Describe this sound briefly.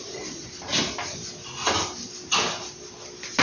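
A whiteboard eraser rubbing across a whiteboard in a series of short wiping strokes.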